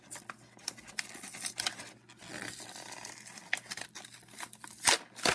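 Clear plastic blister pack being pried and peeled off its cardboard backing card: crinkling, crackling plastic with tearing, and two loud sharp snaps near the end as the blister comes free.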